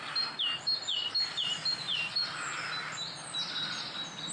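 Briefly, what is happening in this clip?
Small woodland songbirds singing.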